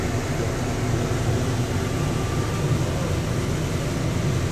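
Bombardier APM-100 automated people-mover train running along its guideway: a steady low rumble and hiss from its rubber tyres and drive, with no change in level.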